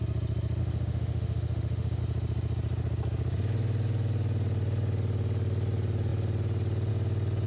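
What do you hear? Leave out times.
A quad bike's (ATV) engine running as the machine crawls along a muddy forest track.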